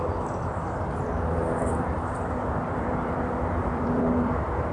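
Outdoor ambience: a steady low rumble of distant traffic, with a faint held drone that stops about four and a half seconds in.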